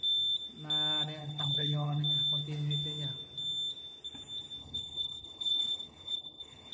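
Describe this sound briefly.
Notifier NFS-3030 fire alarm control panel's built-in sounder beeping at a high pitch in an even, repeating pulse, the panel's signal of a trouble condition, with voices talking over it.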